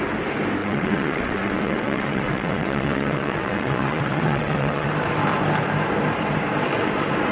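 HO-scale model freight train, led by Athearn Genesis EMD SD70 diesel locomotives, running along the track with a steady hum.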